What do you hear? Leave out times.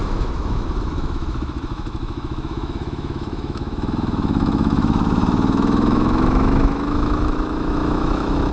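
Kawasaki KLR250 single-cylinder four-stroke dirt bike riding along.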